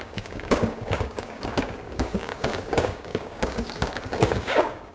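Inflated 8-inch latex balloons rubbing, squeaking and bumping against each other as a four-balloon cluster is twisted and pressed onto a balloon column, in irregular knocks and squeaks that die away near the end.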